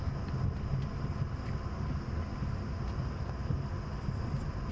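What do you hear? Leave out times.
Jet airliner cabin noise during taxi.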